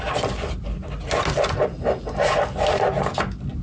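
Paper and card rustling, with a few light clicks and taps, as a savings-challenge binder page and a small card booklet are handled.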